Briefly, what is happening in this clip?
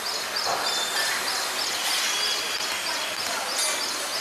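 Outdoor ambience.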